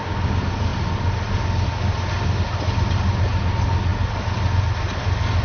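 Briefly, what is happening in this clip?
Diesel freight locomotives rumbling past.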